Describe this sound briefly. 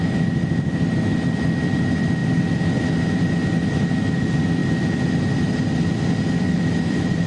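Helicopter in steady flight heard from inside the cabin: a constant engine and rotor drone with a steady high whine over it.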